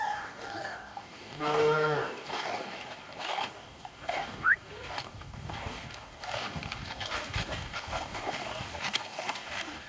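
Shallow water splashing and sloshing in uneven bursts as a bamboo-framed push net is shoved and lifted through weedy pond water. A short call sounds about two seconds in, and a brief rising chirp follows a few seconds later.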